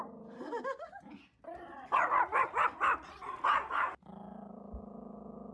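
Pomeranians giving alert barks at a deer outside: a few barks, then a rapid burst of about eight barks, followed by a steady low growl for the last couple of seconds.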